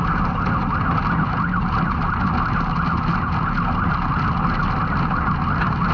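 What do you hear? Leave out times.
Can-Am Maverick X3 side-by-side's turbocharged three-cylinder engine running steadily at race pace, a continuous loud drone.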